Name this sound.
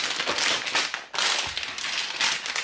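plastic bags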